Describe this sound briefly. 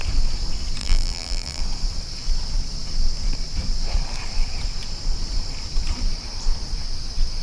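Steady high-pitched chirring of insects, crickets or similar.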